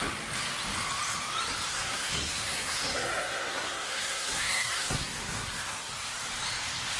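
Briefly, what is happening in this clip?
Several 1/10-scale 4WD electric RC buggies racing in a hall: a steady din of small motors whining up and down in pitch as the cars accelerate and brake, with frequent knocks and clatter from the cars on the track.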